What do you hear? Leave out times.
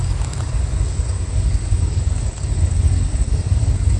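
Wind buffeting the microphone as an uneven low rumble, over a steady high-pitched insect drone.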